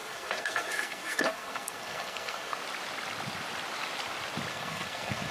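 A few light clicks and one sharp knock just before one and a half seconds in, over a steady outdoor hiss; a low wind rumble on the microphone comes in near the end.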